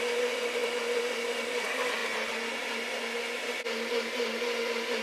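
NutriBullet personal blender running at a steady pitch, blitzing fresh coriander, mint, green chillies, lemon juice and a splash of water into a chutney. It starts just after the beginning and cuts off suddenly at the end.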